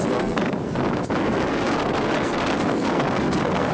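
Wind buffeting the camera's microphone: a loud, steady rushing noise with a deep rumble.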